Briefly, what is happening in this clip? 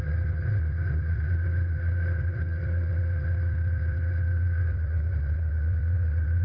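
Evinrude E-TEC G2 150 HO outboard, a direct-injection two-stroke V6, running at high speed with water rushing past the hull.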